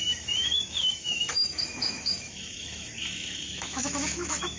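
Small birds chirping with short high whistled notes, joined partway through by a steady high insect buzz.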